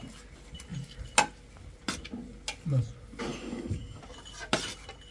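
Dishes and utensils clinking and knocking in scattered, irregular strikes, the sharpest about one and a half seconds in, with brief faint low voices between.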